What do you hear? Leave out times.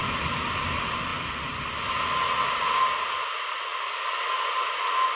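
Low rumble of a car driving, with a radiation meter giving a high, stuttering beep tone.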